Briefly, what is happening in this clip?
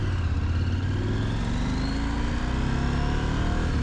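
KTM adventure motorcycle's parallel-twin engine running at a steady road speed, heard from the rider's seat.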